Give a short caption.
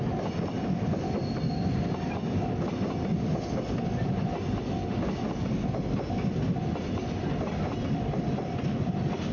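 JR Freight train hauled by an EF81 electric locomotive passing close by, its container flat wagons clicking and rattling steadily over the rail joints. A level-crossing alarm rings as a steady tone all the way through.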